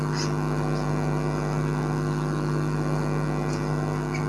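Steady electrical mains hum, one low tone with higher overtones at an even level throughout.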